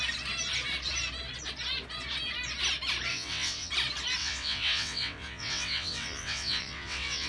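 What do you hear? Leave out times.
Zebra finches calling: a continuous chatter of many short chirps from several birds.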